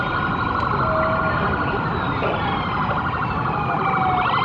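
Several emergency-vehicle sirens sounding at once, overlapping slow rising and falling wails with a fast warbling tone running through them.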